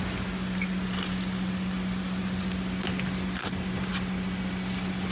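A hand-forged Japanese kitchen knife cutting through a whole fish behind the head, with a few short crunches and clicks as the blade goes through the gill area and bone, the loudest about three and a half seconds in. A steady low hum runs underneath.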